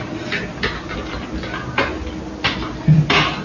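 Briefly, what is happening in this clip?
Computer keyboard being typed on: scattered soft key clicks at an uneven pace.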